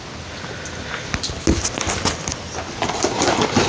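Handling noise on a table: a few light clicks and knocks, one sharper knock a little under two seconds in, then soft rustling and shuffling near the end as the calendar box and phone are moved about.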